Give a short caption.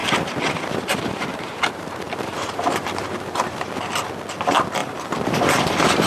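Stiff birch bark rustling and crackling as it is handled, bent into a cylinder and its tabs worked together.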